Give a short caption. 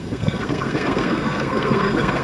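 Scuba diver breathing through a regulator underwater.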